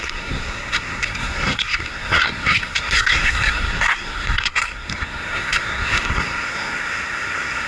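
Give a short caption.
Steady rush of a mountain stream in spate, mixed with wind and rain.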